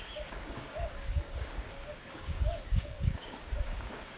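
Elephant wading through shallow pond water, its legs making low, irregular sloshing thuds. Over it a bird repeats a short call about twice a second, with a few higher chirps.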